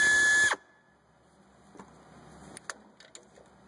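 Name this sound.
power tool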